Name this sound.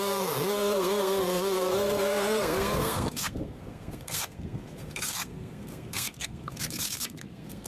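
small engine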